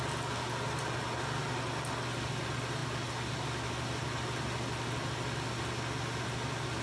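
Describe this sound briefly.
A steady low mechanical hum, like a fan or air conditioner running.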